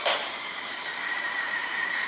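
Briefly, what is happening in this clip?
Small electric drive motor and gears of a radio-controlled toy wheel loader whirring steadily as it drives.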